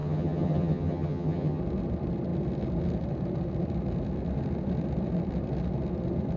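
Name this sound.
jet engine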